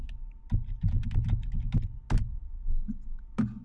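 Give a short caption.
Typing on a computer keyboard: irregular, quick keystroke clicks over a steady low hum.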